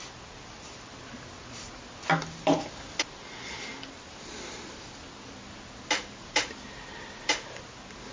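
Sharp clicks and taps of hard objects being handled on a wooden sculpting stand, three in quick succession and then three more a few seconds later, over a quiet room.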